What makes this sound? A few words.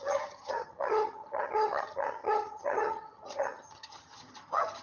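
dog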